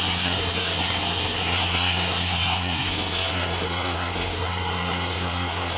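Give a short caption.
Single-engine light aircraft's piston engine and propeller droning steadily, heard inside the cockpit.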